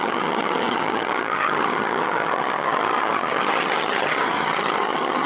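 A pack of Bomber-class stock cars racing together around a short paved oval, their engines running hard at speed in a steady, unbroken roar of overlapping engine noise.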